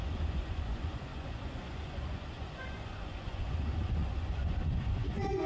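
Class 377 electric train approaching with a low rumble that grows louder, then sounding its horn once for about a second near the end.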